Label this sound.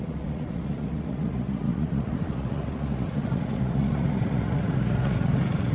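engine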